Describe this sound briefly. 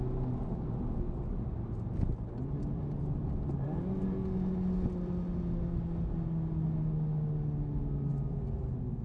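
Honda Civic Type R's 2.0-litre turbocharged four-cylinder engine and road noise heard from inside the cabin while driving.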